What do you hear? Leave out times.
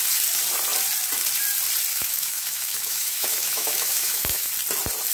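Chopped onions and dried red chillies sizzling in hot oil in a kadai while a metal ladle stirs and scrapes them.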